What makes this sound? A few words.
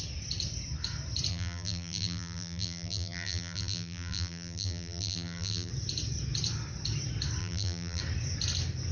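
insect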